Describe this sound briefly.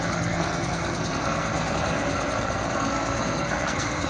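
Combine harvester's engine running steadily as the machine drives slowly through shallow water, growing louder as it comes closer.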